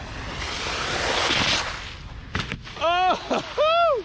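Wakeboard skimming through shallow water: a rush of spray that swells and fades over about a second and a half, then two sharp knocks, then high, swooping shouts near the end.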